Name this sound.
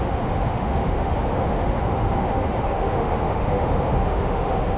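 vehicle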